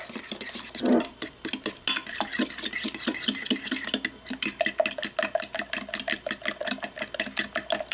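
A fork stirring beaten eggs and sugar in a glass measuring cup, its tines clicking quickly against the glass. The strokes become faster and more even, about six a second, in the second half.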